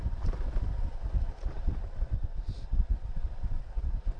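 Motorcycle engine running as the bike rides a dirt road, with heavy low wind buffeting on the microphone. There is a brief hiss about halfway through.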